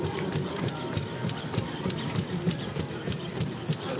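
A six-legged robot's servo motors running with a steady mechanical whirr as it walks, with rapid irregular clicks as its curved legs tap the course floor.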